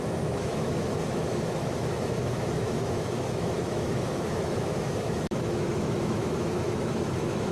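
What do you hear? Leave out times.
Steady, unchanging rush of airflow and engine noise aboard a tanker aircraft in flight during air-to-air refuelling.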